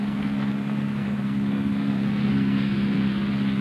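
Tow plane's piston engine and propeller running with a steady drone during an aerotow glider launch.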